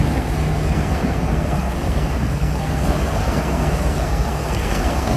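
Sea waves washing against a rocky shore, with wind blowing on the microphone and a steady low hum underneath.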